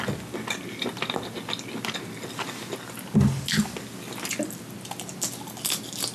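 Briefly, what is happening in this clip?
Close-miked chewing and wet mouth sounds of someone eating hibachi food, with many small clicks and smacks.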